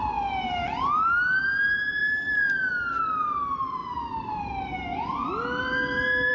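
Emergency vehicle siren on a slow wail, rising quickly and falling slowly, twice. About five seconds in, a dog joins with a long, steady howl.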